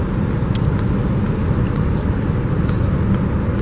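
Steady low outdoor background rumble with a few faint ticks.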